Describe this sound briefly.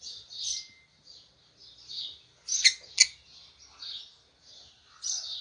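Caged lovebirds chirping: a run of short, high-pitched chirps.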